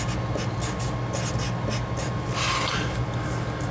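Felt-tip Sharpie marker writing on paper: a run of short faint strokes, then a longer scratchy stroke about two and a half seconds in.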